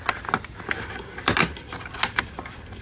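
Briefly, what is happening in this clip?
Small plastic clip tabs clicking and tapping against a window blind's headrail as they are pressed up and over it: a scattered string of sharp clicks at uneven spacing.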